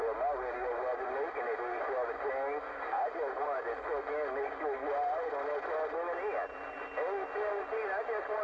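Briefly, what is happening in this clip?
A distant station's voice received over a Cobra 148GTL CB radio's speaker, narrow and tinny, talking without a break.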